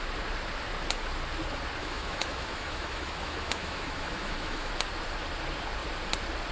enscherange, rackesmillen, electric fence
At the mill stream close to a sheep field that is secured by an electric fence. The sound of the stream and the electric pulse of he fence.
Enscherange, Rackesmille, Elektrischer Zaun
Am Mühlenbach an einer Scahfsweide die mit einem elektrischen Zaun umgeben ist. Das Geräusch des fliessenden Wassers und des elektrischen Pulses des Zauns.
Au bord du ruisseau du moulin, a proximité d’un champ pour les moutons entouré d’une clôture électrique. Le son du courant et des impulsions électriques de la clôture.
Enscherange, Luxembourg, September 2011